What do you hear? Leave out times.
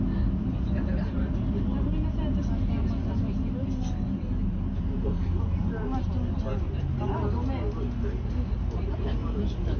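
Airport apron bus engine running, heard from inside the passenger cabin as the bus drives across the apron: a steady low drone whose pitch shifts a few times as it speeds up and slows. Voices murmur faintly under it.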